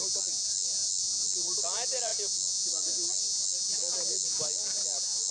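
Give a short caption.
A steady, high-pitched chorus of insects that runs without a break.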